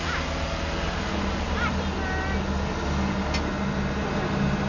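Mitsubishi Fuso dump truck's engine running as the truck drives close past, a steady low drone. Short high-pitched calls sound over it near the start and about one and a half to two and a half seconds in, and a sharp click about three and a half seconds in.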